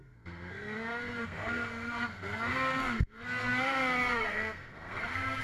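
Snowmobile's two-stroke engine revving hard on a hill climb, its pitch rising and falling again and again as the throttle is worked, with a sudden brief break about two and a half seconds in.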